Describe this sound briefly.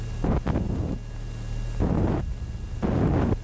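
Aerial firework shells bursting: about five booms at uneven intervals, two of them close together early on, each trailing off in an echo. Under them runs a steady low hum.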